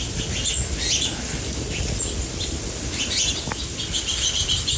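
Small songbirds chirping repeatedly in short high calls, over a steady low rumble of background noise.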